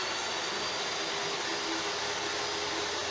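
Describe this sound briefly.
A power tool or workshop machine running steadily.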